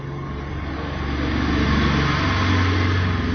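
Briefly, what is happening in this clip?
A motor vehicle passing by.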